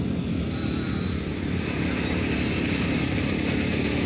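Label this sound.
vehicle engine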